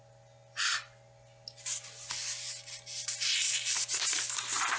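A breathy aspirated "h" sound just under a second in, then the pages of a picture book rubbing and rustling as they are turned, for about three seconds.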